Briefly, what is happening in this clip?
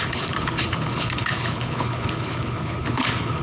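Scattered light clicks and knocks.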